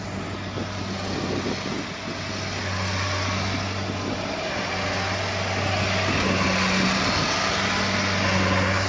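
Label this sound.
combine harvester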